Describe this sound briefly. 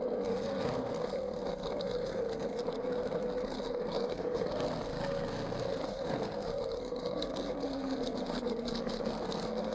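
Ducati XDiavel S's 1262 cc Testastretta L-twin engine running under way with road and wind noise, its pitch slowly falling and rising.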